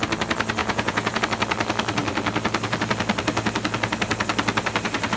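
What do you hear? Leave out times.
Bell UH-1 "Huey" helicopter flying low overhead with a water bucket slung on a long line: the rapid, steady beat of its two-blade main rotor over a low engine hum.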